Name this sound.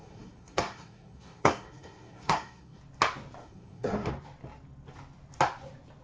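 handling noise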